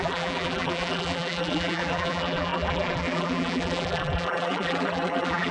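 Roller coaster train running along its track with a continuous rumble, mixed with people's voices.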